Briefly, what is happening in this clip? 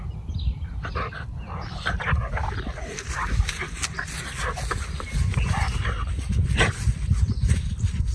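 Two dogs play-fighting, with many short, irregular dog vocalizations through the scuffle over a steady low rumble.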